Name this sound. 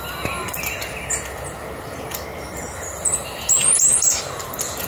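bird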